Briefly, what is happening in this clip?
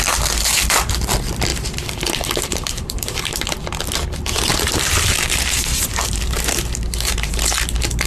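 Plastic wrappers of 2017 Panini Classics football trading-card packs crinkling and tearing as they are ripped open by hand, with cards handled and squared on a stack in between.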